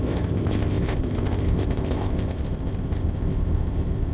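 Car driving on a narrow, cracked concrete road with loose gravel shoulders, heard from inside the cabin: a steady engine and tyre rumble with scattered light ticks and clicks.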